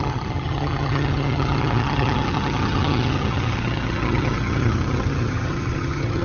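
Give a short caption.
Diesel tractor engines running steadily under load while hauling heavily loaded sugarcane trolleys. The engine note shifts abruptly to a new pitch several times.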